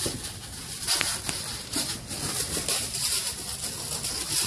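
Rustling and crinkling of small plastic bags of black powder as shell lift charges are handled and fitted with leader fuses: a steady high hiss with a few faint crackles.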